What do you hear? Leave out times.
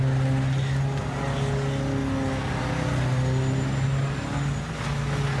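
Precision Husky Progrind 5100 tub grinder running under load, its CAT 3412E diesel engine holding a steady low drone while the mill grinds brush and logs. A few short knocks and crunches break through as wood is fed in.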